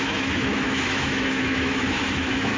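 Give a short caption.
Small electric drum concrete mixer running, its motor giving a steady hum as the drum turns with dry mix tumbling inside.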